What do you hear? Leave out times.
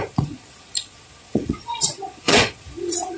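Scattered metal clinks and knocks as a steering rack, its tie rod and a spanner are handled and fitted by hand.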